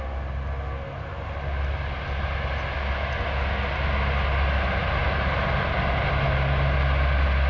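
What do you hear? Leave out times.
Four Allison T56 turboprop engines of a C-130H Hercules running as it taxis.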